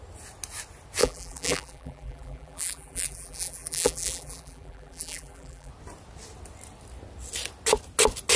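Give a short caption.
Large knife cutting an onion on a thick wooden chopping board. It opens with a few scattered cuts and scratchy rustles.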